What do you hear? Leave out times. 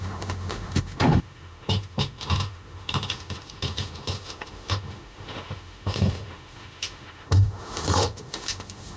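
Thin wooden sticks and a knife being worked by hand: irregular sharp knocks and clicks of wood, with quieter scraping between.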